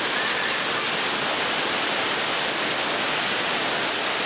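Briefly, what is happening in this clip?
A waterfall's steady rush of falling water: a loud, even, unbroken wash of noise.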